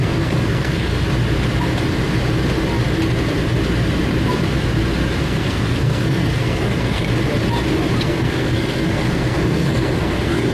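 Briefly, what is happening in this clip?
Inside an Amtrak passenger car: the steady low rumble of the train running at speed on the rails.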